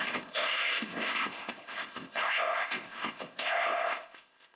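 A larch shingle's narrow edge is pushed along a long upside-down jointer plane in three strokes, each a scraping hiss as a shaving is cut. This is the jointing of the edge, which makes it straight so the shingles close tightly without gaps.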